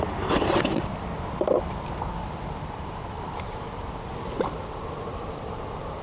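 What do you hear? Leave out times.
Steady high-pitched insect chorus.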